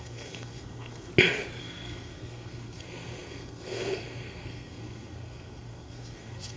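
A person's breathing and sniffing close to the microphone, a soft breath every few seconds, with one sharp knock about one and a half seconds in as the loudest sound. A steady low hum runs underneath.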